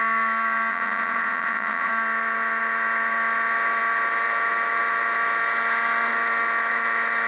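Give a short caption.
Radio-controlled model plane's motor and propeller heard from on board.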